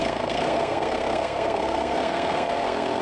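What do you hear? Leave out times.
Small single-cylinder lawnmower engine running, its speed rising and falling several times.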